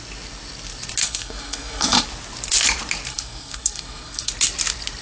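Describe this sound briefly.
Plastic shrink-wrap on a card deck box crinkling and tearing as it is worked at with a pen, in a few irregular sharp crackles.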